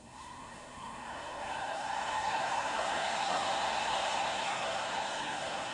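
Noise of a large arena crowd, swelling about a second in and then holding, heard as a recording played over a church's loudspeakers.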